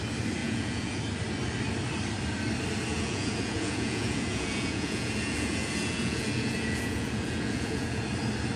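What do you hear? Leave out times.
Double-stack intermodal container train rolling past: a steady rumble and clatter of well-car wheels on the rails.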